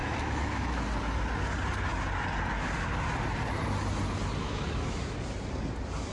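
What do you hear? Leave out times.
A vehicle passing close by.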